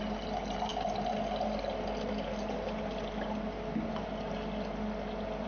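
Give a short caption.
Uncarbonated beer pouring from a stainless-steel keg tap into a glass in a steady, fairly quiet stream.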